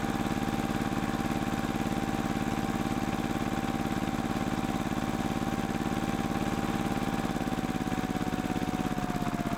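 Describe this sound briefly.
Tractor engine sound.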